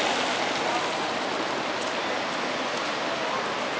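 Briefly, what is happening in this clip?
Steady rain falling on a wet city street: an even hiss of rainfall and splashing on the paving.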